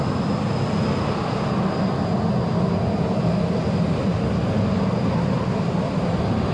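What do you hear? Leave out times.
Boeing 737-800 jet engines (CFM56-7B) running as the airliner taxis.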